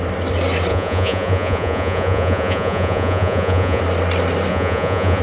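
A steady low hum, with a few faint crackles as the papery comb of a hornet nest is handled and pulled apart by gloved hands.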